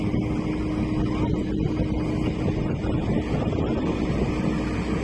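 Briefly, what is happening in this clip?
HAMM DV70 tandem asphalt roller's diesel engine running steadily, with a steady droning tone over a low rumble.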